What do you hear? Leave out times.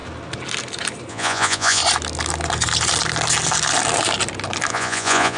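Foil wrapper of a baseball card pack being handled and torn open.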